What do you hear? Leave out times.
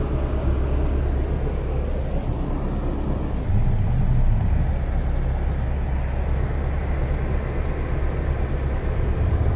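Heavy rain hissing on a car's roof and windshield, heard from inside the cabin over a steady low rumble from the car and surrounding traffic.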